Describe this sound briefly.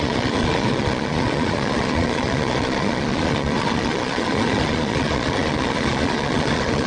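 Ocean surf breaking and washing onto a sandy beach.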